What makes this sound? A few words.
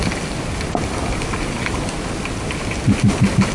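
underwater pulses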